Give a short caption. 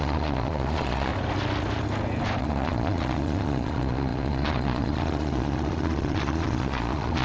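Harley-Davidson 1997 Dyna Low Rider's Evolution V-twin running steadily at cruising speed, with heavy wind rushing over the microphone.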